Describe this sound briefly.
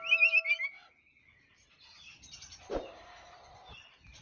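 Red-fan parrots calling: scattered chirps and short rising whistled notes.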